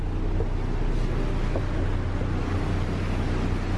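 Harbour ferry's engine running steadily with a deep rumble under the rush of its churning wake, with wind buffeting the microphone on the open rear deck.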